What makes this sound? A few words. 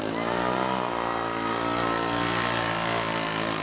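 scooter engine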